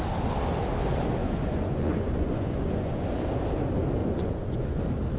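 Wind buffeting the microphone of a camera carried by a skier moving downhill: a steady, loud low rumble.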